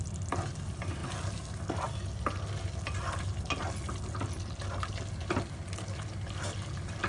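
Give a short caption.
A spoon stirring chicken korma gravy in a pan on the stove, with scattered clinks and scrapes against the pan.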